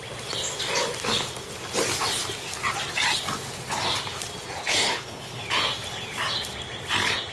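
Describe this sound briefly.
Two dogs play-fighting, making a run of short, irregular growls and snarls as they wrestle.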